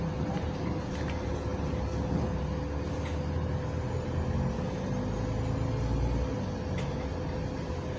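Cabin noise of a moving LiAZ 5292.67 city bus, its natural-gas YaMZ-53624 engine and automatic gearbox running under way. A steady whine sits over the engine drone, whose pitch climbs and then falls away about six and a half seconds in, with a few light rattles.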